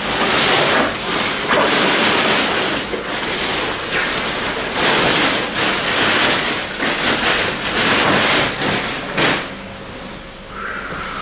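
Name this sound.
plastic bag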